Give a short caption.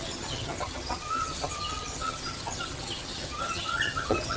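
Chickens clucking now and then, short scattered calls over a steady low hum.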